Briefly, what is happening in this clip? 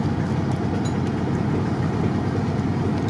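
Truck engine idling steadily, an even unbroken rumble and hiss.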